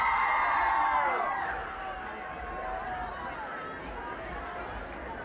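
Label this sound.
crowd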